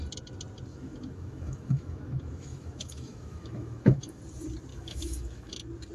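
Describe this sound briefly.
Car driving slowly, heard from inside the cabin.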